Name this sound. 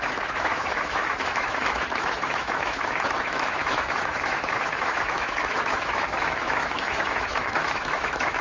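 applause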